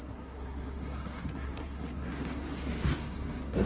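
The 3.0-litre 24-valve DOHC V6 of a 2000 Ford Taurus idling with a steady low hum. The engine has a rod knock, but it is not audible at this idle. A brief rustle comes near the end.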